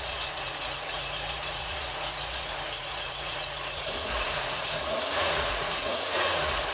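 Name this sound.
car engine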